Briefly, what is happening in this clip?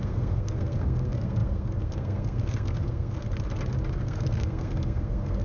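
Car driving on a wet road, heard from inside the cabin: a steady low rumble of engine and road noise.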